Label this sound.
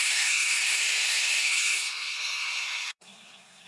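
metal cutting and welding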